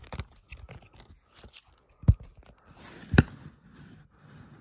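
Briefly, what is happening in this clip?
A plastic DVD case being handled and turned over: scraping and rubbing against the case, with four sharp knocks.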